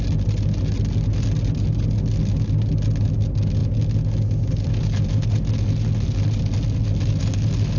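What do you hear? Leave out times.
A car driving in the rain, heard from inside the cabin: a steady low rumble of engine and road noise under an even hiss of rain and wet tyres.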